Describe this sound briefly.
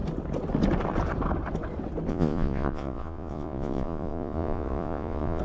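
Trax e-bike riding over a rough, rutted dirt singletrack.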